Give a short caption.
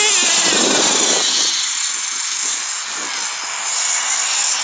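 Hot Bodies Lightning GTX2 RC car's twin .26 nitro engines running at high revs with a high, buzzing whine as it drives across grass.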